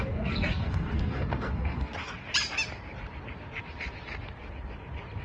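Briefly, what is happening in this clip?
A Rottweiler gives short high-pitched whines in a few brief clusters while trotting on the lead, over a low steady rumble.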